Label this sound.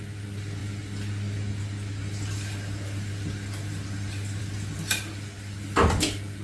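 dishes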